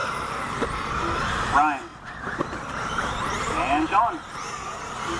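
Electric 1/8-scale RC buggies racing on a dirt track, their motors whining up and down in pitch as they accelerate and brake, with a sharp knock about one and a half seconds in.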